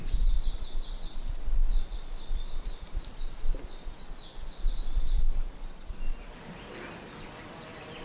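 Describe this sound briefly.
Outdoor ambience with birdsong.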